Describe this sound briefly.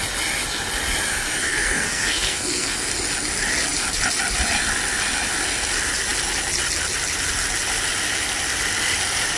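Water jet from a hose nozzle hissing steadily as it flushes out an old French drain pipe. A few faint knocks.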